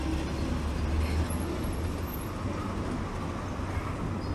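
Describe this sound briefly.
Steady low rumble of vehicle engines and traffic.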